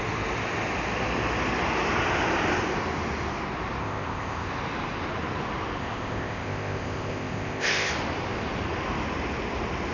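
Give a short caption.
Steady city street traffic, mostly buses and cars running along the road below.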